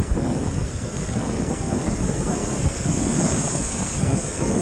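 Sea surf breaking and washing up a shallow sandy beach, with wind buffeting the microphone in a steady low rumble.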